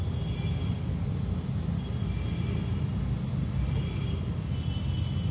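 Outdoor background: a steady low rumble with faint high-pitched calls coming and going several times.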